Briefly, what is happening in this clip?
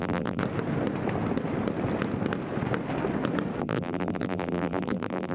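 Fireworks display: a rapid, continuous run of sharp bangs and crackles from aerial shells bursting overhead.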